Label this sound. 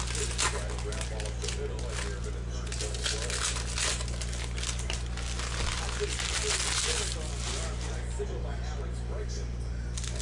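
card pack wrapper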